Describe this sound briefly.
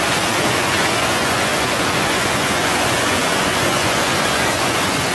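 Muddy flash-flood water rushing down a dirt channel: a steady, unbroken roar of churning water.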